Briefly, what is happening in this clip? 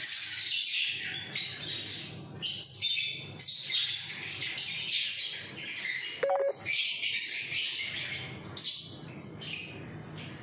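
A room full of caged small birds chirping and squawking together in a dense, continuous chatter that swells and fades in waves.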